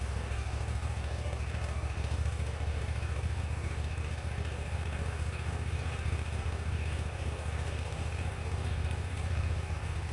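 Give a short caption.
Engine of a portable bandsaw sawmill running steadily.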